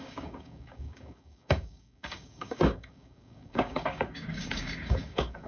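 Handling noises on a desk: a few sharp knocks and clunks, the loudest about two and a half seconds in, with some rustling, as a computer keyboard is lifted and moved away.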